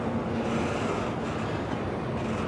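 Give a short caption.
Double-stack intermodal container cars of a freight train rolling past: a steady rumble of wheels on rail with occasional clatter over the rail joints.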